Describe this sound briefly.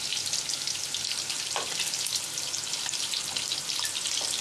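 Köfte meatballs frying in shallow vegetable oil in a pan, a steady crackling sizzle.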